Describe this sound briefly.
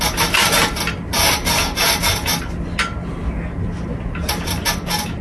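Metal dip bar push-up station clicking and creaking under push-ups, in bursts of rapid clicks with each rep.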